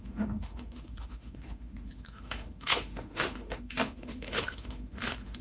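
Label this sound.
chewing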